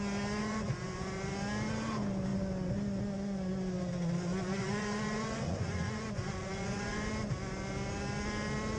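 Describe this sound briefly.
TM K9C 125cc two-stroke shifter kart engine running hard, heard on board, its revs climbing steeply and dropping back again and again through gear changes and braking around the lap.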